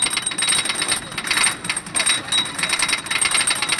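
Wooden roller coaster train of the Stampida clattering on its track: a rapid, even run of mechanical clicks.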